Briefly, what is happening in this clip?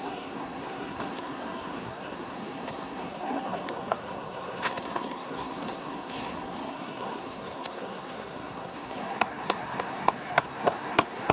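Stream water running steadily.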